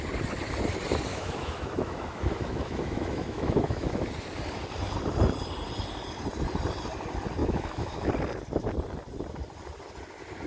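Wind buffeting the microphone in irregular gusts: a low rumble with sudden peaks, easing off briefly near the end.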